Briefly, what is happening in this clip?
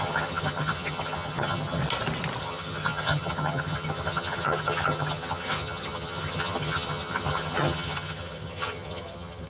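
Seaweed soup boiling hard in a pot on a gas stove: a steady bubbling with a few light clicks.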